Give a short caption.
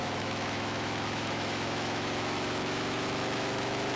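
Vehicle engine running loudly under way, its pitch climbing slowly.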